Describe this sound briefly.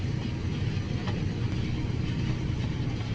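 Tractor engine running steadily, heard from inside the cab as a low drone.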